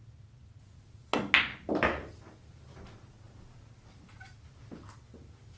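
Pool shot on a billiards table: the cue tip strikes the cue ball, then a sharp, loud click of cue ball on object ball, and a heavier knock about half a second later from a ball meeting a rail or pocket. A few faint knocks follow.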